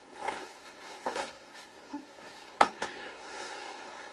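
Home-made steel backing plate being screwed by hand onto a lathe spindle nose: soft rubbing and scraping of the gloved hand on the plate, with one sharp metallic click a little under three seconds in.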